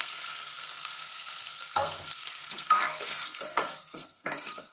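Sizzling in a steel pot of tempered cucumber and onions under freshly added boiled toor dal, then a steel spoon stirring and scraping through it, with a knock against the pot about two seconds in. The sizzle dies down toward the end.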